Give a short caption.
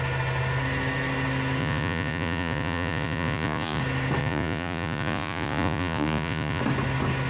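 Refuse truck engine idling steadily, with a few short sharp knocks and clatters at irregular moments.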